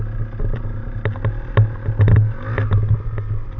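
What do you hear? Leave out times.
Yamaha DT175 two-stroke single-cylinder dirt bike engine running under way.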